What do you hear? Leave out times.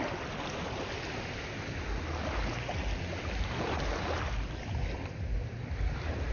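Sea waves.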